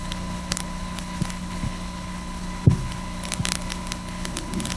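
Steady electrical hum from the sound system, with scattered faint clicks and one sharp, loud low thump about three seconds in.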